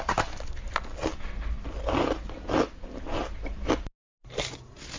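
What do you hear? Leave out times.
Shaved ice crunching as it is bitten and chewed, a dense crackle of many small crunches.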